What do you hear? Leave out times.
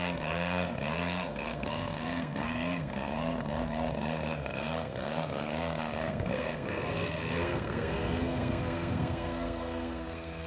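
60cc DLE gas engine of a radio-controlled Yak 54 aerobatic plane running hard, its pitch wavering up and down quickly with the throttle.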